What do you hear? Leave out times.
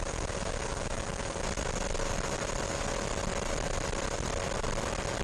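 Electric ducted fan of a radio-controlled jet, heard from its onboard camera.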